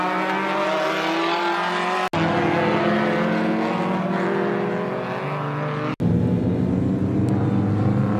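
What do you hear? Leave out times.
Several saloon racing cars' engines revving hard through a hairpin and down the straight, their engine notes rising and falling as they pass.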